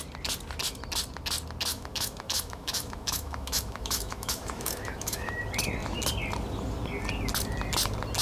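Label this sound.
spray bottle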